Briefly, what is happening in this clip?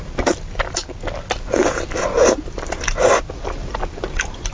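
Close-miked eating of thick spicy beef noodles: a woman slurping the noodles into her mouth and chewing them, with many short wet mouth clicks and brief louder slurps.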